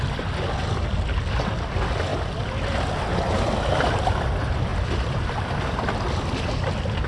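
Wind buffeting the microphone with a low rumble, over small waves washing against the breakwater rocks.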